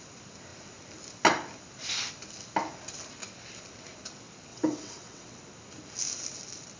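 Bread sandwich frying in an oiled pan with a faint sizzle, while a utensil knocks and scrapes against the pan four times, the loudest about one and a half seconds in.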